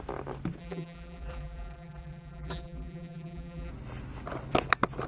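Fishing tackle handled at close range: a spinning rod and reel knocked and clicked in the hands, with a quick run of sharp clicks about four and a half seconds in, just before a cast. A steady low hum runs underneath.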